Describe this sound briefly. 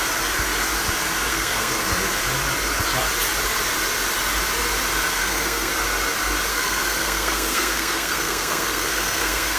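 Handheld hair dryer blowing steadily, a continuous even rush of air with no break.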